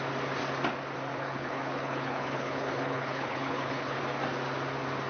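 Steady motor hum of workshop machinery running, with a single light knock about half a second in.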